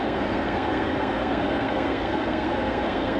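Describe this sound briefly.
Steady rushing machine noise that holds an even level, with no clear rhythm or change.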